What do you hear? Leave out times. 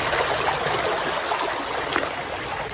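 Shallow creek water running and trickling over rock.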